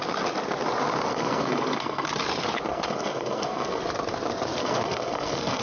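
Skateboard wheels rolling over paving slabs with a continuous rough rumble, broken by a few sharp clacks, the loudest about three seconds in.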